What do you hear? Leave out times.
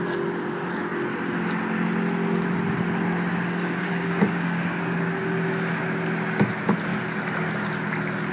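Small boat motor running steadily with a low hum.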